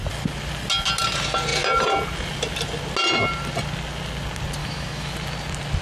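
Cast iron Dutch oven lid clinking against the pot and its wire bail handle, then set down with one louder ringing clank just after three seconds. Underneath, steak frying steadily in a cast iron skillet.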